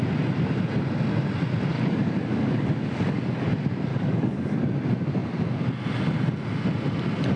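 Hero Splendor single-cylinder motorcycle under way at steady speed: engine, tyre and wind rush blending into one steady noise on the bike-mounted microphone.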